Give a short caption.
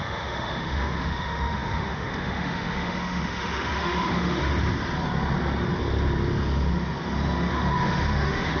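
Wind buffeting the microphone of a camera mounted on a slingshot ride's capsule as it swings and bounces: a steady, uneven low rumble.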